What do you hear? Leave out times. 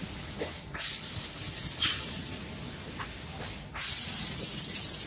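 Automatic spray-painting machine's gun spraying the finish coat.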